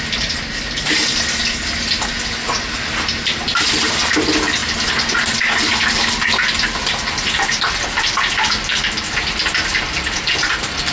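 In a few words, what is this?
frying oil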